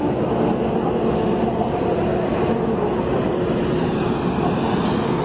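Astec Prosizer 3600 portable crushing and screening plant running while processing recycled asphalt pavement: the horizontal-shaft impact crusher, vibrating feeder and high-frequency screen at work, a steady mechanical noise with a low hum running through it.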